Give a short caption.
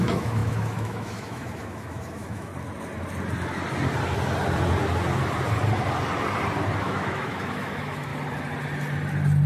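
Street traffic: motor vehicles passing by.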